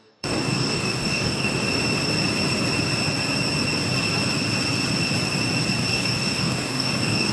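Steady field-recording ambience of a forest: a constant noisy drone with a high, unbroken whine on top, starting abruptly about half a second in.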